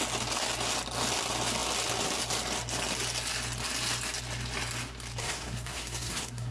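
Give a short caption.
Sliced vegetables sizzling in a hot frying pan as they are stirred with a metal spoon.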